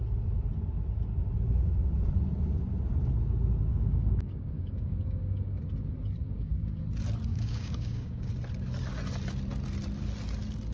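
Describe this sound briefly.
Steady low rumble of a car on the move, heard from inside the cabin.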